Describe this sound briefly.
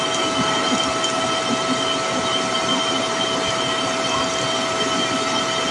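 Arc Captain DC TIG 200 welding arc burning steadily during a TIG weld: an even hiss with a steady high whine underneath.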